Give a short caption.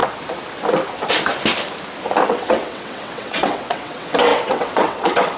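Irregular metal clinks, taps and knocks of hand tools and parts being handled while working on a Predator 670 engine on a workbench.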